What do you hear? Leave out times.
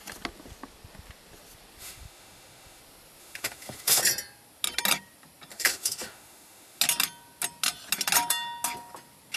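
Gear being handled and set in place: a string of knocks and clatters from wooden storage boxes and bottles.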